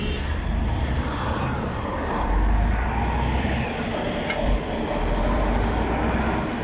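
Diesel engines of a Shantui SD16 crawler bulldozer and a hydraulic excavator running steadily under load as they push over a large uprooted tree, with a low rumble throughout. A short knock about four and a half seconds in.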